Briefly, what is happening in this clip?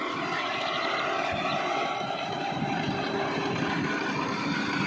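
Massey Ferguson tractor's diesel engine running under load as it pulls a five-tine cultivator through the soil.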